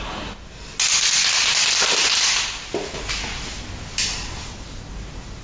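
White chalk marker drawing on window glass: a loud scratchy stroke of the tip across the glass about half a second in, lasting nearly two seconds, then a light tap and a shorter stroke.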